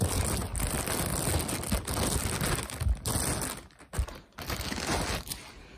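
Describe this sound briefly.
Clear plastic bag crinkling and rustling as hands handle it, in three long spells with short pauses between.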